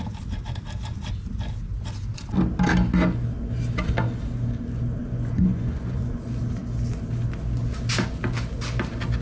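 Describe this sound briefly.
Hand screwdriver driving small screws that fasten pickup coils into a motorcycle stator cover, with rubbing, scraping and small clicks of the parts and wires being handled.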